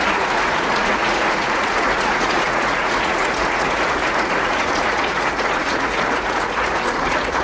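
Audience applauding in a lecture auditorium: steady, dense clapping from a large crowd.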